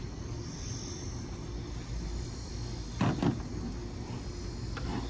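Two sharp clicks a quarter second apart, about two and a half seconds in, over a steady low background hum.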